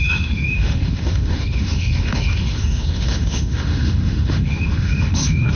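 Hands digging and scraping in forest soil and dry leaf litter to unearth a wild leek bulb, making faint rustles and crackles. A bird calls over it in short chirps repeated several times a second, above a low rumble.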